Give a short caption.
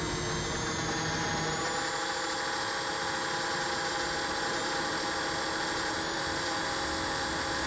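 Small drone's electric motors and propellers whining steadily, with several tones whose pitch drifts slowly up and down.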